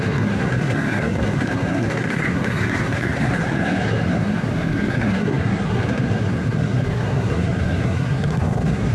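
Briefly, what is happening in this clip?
Many classic and vintage-styled motorcycle engines idling and running as bikes ride slowly past.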